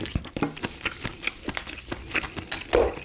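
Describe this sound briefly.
Close-miked eating of a whole cooked king crab: crab shell cracking and snapping in irregular sharp pops, meat torn from the shell, and wet chewing.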